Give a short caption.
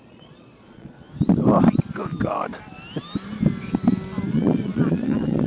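Gusty wind buffeting the microphone, over the thin whine of the RC plane's electric motor, which rises and falls in pitch as the throttle changes.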